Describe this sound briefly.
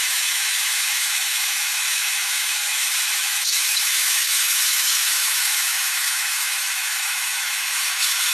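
Frog pieces and lemongrass sizzling in a hot wok, a steady high hiss.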